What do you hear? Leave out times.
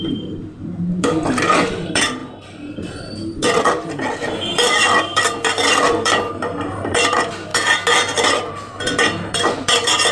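Steel ladle stirring and scraping around a metal pot of watery moong dal, with repeated metal-on-metal clinks.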